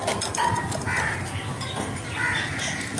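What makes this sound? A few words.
lovebird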